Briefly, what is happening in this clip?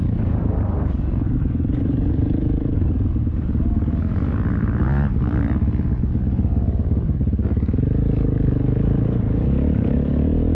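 Husqvarna motocross bike engine heard on-board, running hard through a lap, its note rising and falling as the throttle is worked, with wind and track noise over it.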